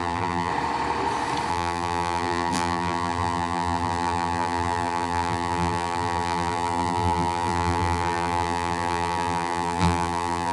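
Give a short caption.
Diesel engine of a fire rescue truck idling in the station bay over a steady hum.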